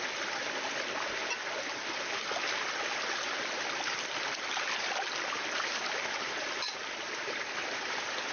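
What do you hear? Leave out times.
Steady rush of running water.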